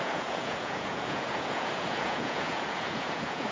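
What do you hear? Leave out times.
Turboprop engines and propellers of a Lockheed Martin C-130J Super Hercules running as the aircraft taxis: a steady, loud roar, mixed with wind on the microphone.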